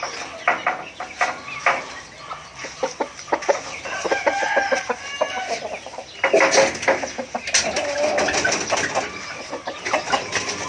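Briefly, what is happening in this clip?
Chickens clucking repeatedly, a rooster among white hens, with many short clicks and scratches.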